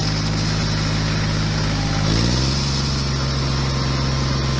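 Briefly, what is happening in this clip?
Diesel tractor engine running steadily at idle.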